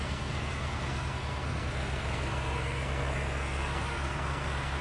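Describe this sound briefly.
Farm tractor engine running steadily as its front-end loader carries a heavy oak log.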